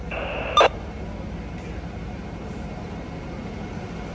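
A half-second burst of two-way radio static about a third of a second in, ending in a sharp loud click, over a steady low rumble of street noise and idling apparatus.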